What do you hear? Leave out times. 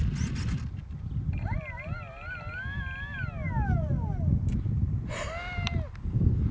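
Wind rumbling on the microphone.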